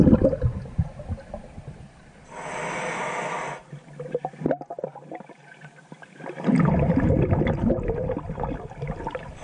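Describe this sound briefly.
A scuba diver breathing through a regulator underwater, about five breaths. Each breath has a short hissing inhale and a longer, louder rumbling burst of exhaled bubbles.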